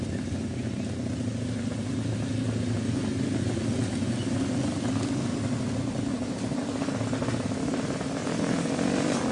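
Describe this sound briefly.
Several modified motorcycles riding in a group, their engines running steadily.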